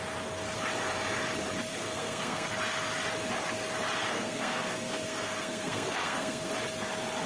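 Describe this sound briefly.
Truper ASP-06 23-litre wet/dry shop vacuum running as a blower, its hose on the rear exhaust port, blowing air through its cloth filter to clean it. A steady motor whine with rushing air that flutters unevenly.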